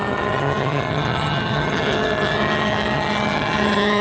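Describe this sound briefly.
A radio-controlled scale model Curtiss Pusher biplane's motor and pusher propeller running. The pitch shifts up and down while it taxis.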